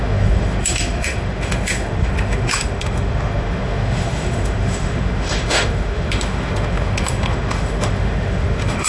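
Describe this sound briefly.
New sintered brake pads and a dirt bike's front brake caliper being handled and fitted together: scattered light metallic clicks and clinks as the pads and pad pins are seated, in a few small bunches, over a steady low hum.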